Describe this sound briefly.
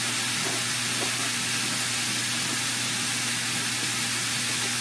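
Sausage sizzling in a frying pan on a gas stove, a steady even hiss.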